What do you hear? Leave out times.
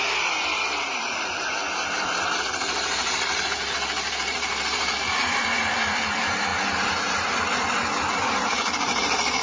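Engine sound of a custom radio-controlled model vehicle running steadily.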